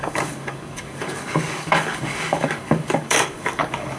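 Hand crank of a 'Sushi Shokunin' toy sushi machine being turned: its plastic gears and rollers click and rub as they press cooked rice through. The clicks are irregular, with the sharpest about two seconds in and another just after three seconds.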